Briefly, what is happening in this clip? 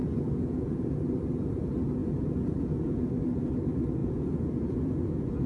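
Jet airliner cabin noise in flight, heard at a window seat: engines and rushing airflow making a loud, steady low rush with a faint even hum.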